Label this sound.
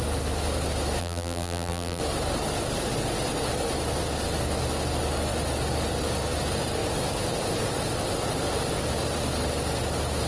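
drilling rig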